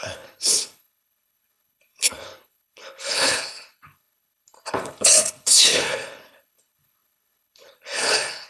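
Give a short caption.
A man sneezing over and over in a fit.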